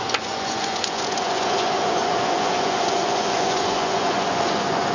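Fish grilling in a hinged wire basket over red-hot charcoal: a dense hiss of crackling and sizzling with scattered sharp pops, over a steady hum.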